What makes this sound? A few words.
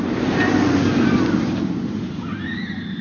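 roller coaster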